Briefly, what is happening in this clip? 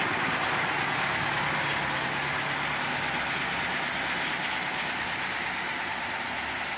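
Diesel locomotive and flatcar passing close by on the track.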